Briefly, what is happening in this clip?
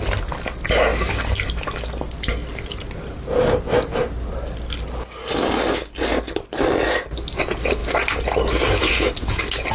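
Close-miked eating of a bulgogi hot pot with glass noodles: wet slurping and chewing.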